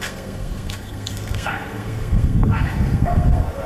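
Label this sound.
dog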